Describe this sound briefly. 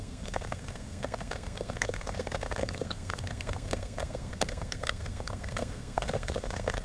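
Silenced Leopold FC660C Topre keyboard typed on continuously: quiet, dampened keystrokes from its rubber-dome switches with 45 g domes, purple sliders and lubed stabilizers, with faint room hiss underneath.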